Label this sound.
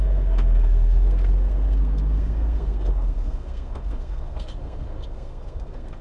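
vehicle engine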